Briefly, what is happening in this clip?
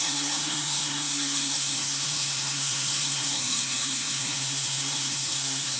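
Stihl MS 362 C-M two-stroke chainsaw with a 20-inch bar and full-comp chisel chain cutting through dry red oak, held under load.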